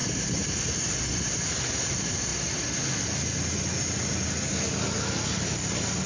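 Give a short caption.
Steady wind rumble on the microphone with a high hiss of rushing air and road noise, as from a camera on a moving bicycle.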